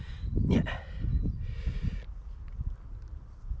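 Wind buffeting the microphone, a rough low rumble that never lets up. About one and a half seconds in, a microfibre towel sweeps over the car's paint with a brief hiss.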